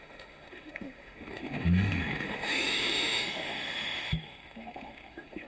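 Scuba regulator breathing heard underwater: a low bubbling rumble about one and a half seconds in, then a hiss lasting over a second that cuts off suddenly.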